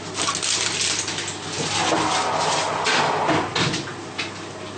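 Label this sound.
aluminium foil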